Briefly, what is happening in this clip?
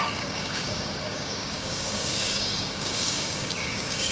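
Steady outdoor ambience on a paved city square.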